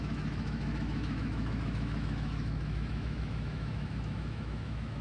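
A car engine running close by at a steady idle, low-pitched and loud.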